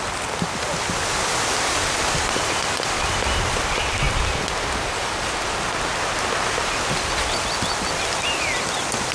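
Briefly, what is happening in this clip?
Steady rain falling on the lavvu tent overhead: an even hiss with scattered sharp drop ticks.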